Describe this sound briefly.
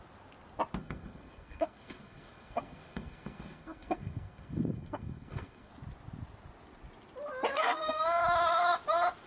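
Free-range hens and a rooster clucking while they feed, with short calls and sharp clicks scattered throughout.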